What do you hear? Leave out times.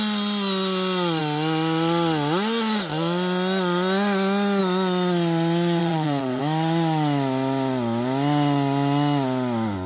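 Husqvarna 560 XP two-stroke chainsaw with an Oregon .325 ripping chain, revving up from idle and running at full throttle while cutting wood, its pitch sagging and recovering under the load.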